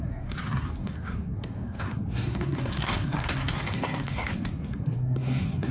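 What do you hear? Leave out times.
A snack packet crinkling over and over as it is handled, over a steady low hum.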